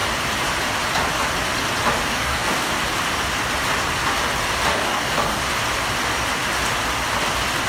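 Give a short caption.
Steady light rain shower falling, an even hiss with scattered small drip taps.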